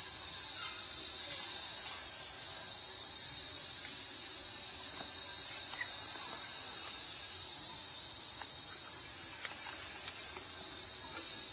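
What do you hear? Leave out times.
Steady, high-pitched drone of a chorus of insects, unbroken and even in level.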